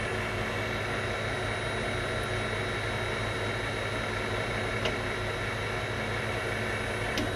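Harrison Alpha 460 CNC lathe running with its chuck spinning: a steady hum and a steady high whine from the spindle drive and headstock, with two sharp ticks about four and a half and seven seconds in.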